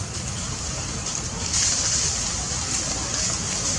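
Outdoor ambience: a steady high-pitched hiss that grows louder about two seconds in, over a low rumble.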